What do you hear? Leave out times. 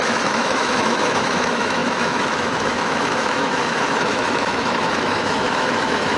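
Electric blender motor running steadily, pureeing boiled potato and kabocha squash with soy milk.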